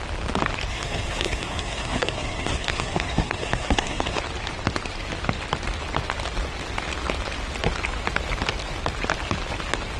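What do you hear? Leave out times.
Steady rain falling in a forest, with many irregular sharp ticks of single drops striking close by.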